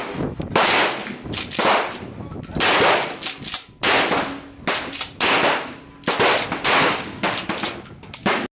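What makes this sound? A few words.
shotgun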